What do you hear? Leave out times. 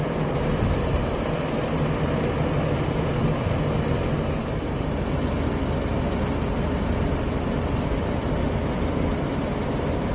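Fendt 828 Vario tractor's diesel engine idling steadily.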